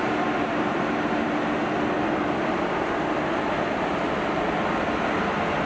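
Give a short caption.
Diesel train running steadily: a GWR HST with its Class 43 power car moving past the platform, giving a steady engine drone with low humming tones and rail noise.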